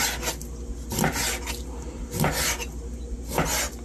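A knife chopping a largemouth bass into pieces: four strokes about a second apart, each one a sharp knock of the blade followed by a short slicing hiss.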